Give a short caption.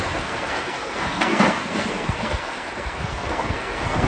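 Sea surf washing against a rocky shore, a steady rushing wash with some wind on the microphone.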